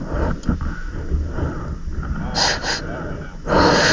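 A person breathing hard, with two short sharp breaths about two and a half seconds in and a longer one near the end, over a low rumble.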